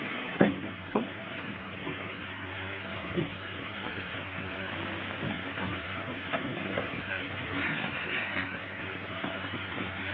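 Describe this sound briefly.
Leaves and branches rustling, with a scattered run of sharp snaps and cracks, as a man pushes through shrubbery. Under it runs the steady hiss and hum of an old optical film soundtrack.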